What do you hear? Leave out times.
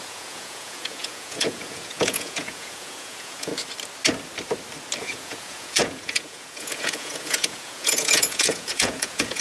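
Sharp, scattered clicks and clacks of plastic and metal as the ignition lock housing on a 1991 Ford F-150 steering column is handled and worked into place.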